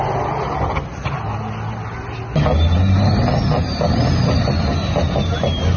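Diesel semi-truck engines at full throttle in drag-strip runs. A more distant run gives way, about two and a half seconds in, to a sudden, much louder and closer truck engine straining off the line. A high whistle rises and falls twice over it.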